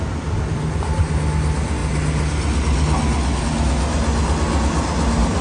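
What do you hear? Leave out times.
An engine running steadily: a low, even hum with no change in speed.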